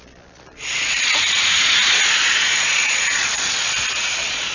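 Steady hiss of air blown hard through a straw into an inverted funnel, starting about a second in. The air rushes out around the rim of a light ball held in the funnel's mouth; the fast-moving air lowers the pressure and keeps the ball from falling.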